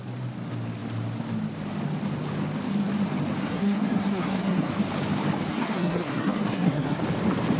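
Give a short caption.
Small motorboat's outboard motor running at speed, a steady drone, with water rushing past the hull and wind on the microphone.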